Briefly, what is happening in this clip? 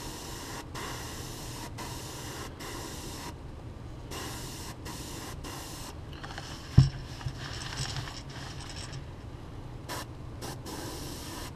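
Airbrush spraying a thin coat of gray paint through a loofah scale mask, a steady hiss with several brief breaks.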